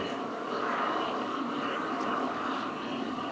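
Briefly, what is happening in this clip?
Airbus H225 helicopter's twin turbine engines and rotors running on the ground.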